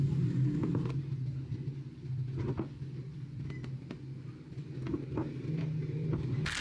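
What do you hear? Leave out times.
A few light taps and one sharp click over a low steady hum.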